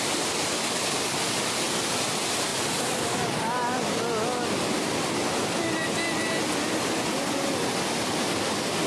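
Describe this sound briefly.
Waterfall of white water pouring over rock ledges: a steady, full rushing roar.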